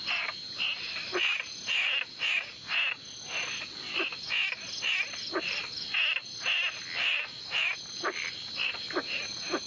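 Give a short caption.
Tropical rainforest chorus.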